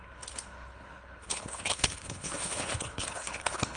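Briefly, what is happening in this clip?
Plastic snack wrappers crinkling and rustling as a hand rummages through a box of packaged snacks.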